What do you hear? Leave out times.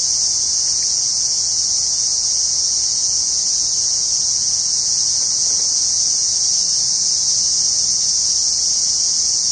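Steady chorus of insects singing, a continuous high-pitched shrill with no breaks or change.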